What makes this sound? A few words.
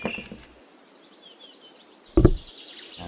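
cow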